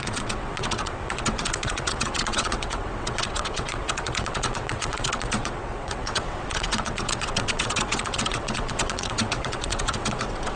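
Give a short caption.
Typing on a computer keyboard.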